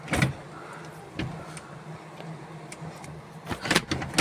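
Several knocks and rustles against the interior trim inside the car's cabin, the loudest cluster near the end, over a steady low hum.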